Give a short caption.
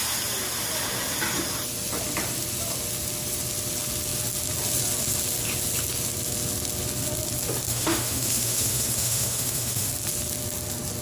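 Wagyu fillet cubes sizzling steadily on a hot steel teppanyaki griddle.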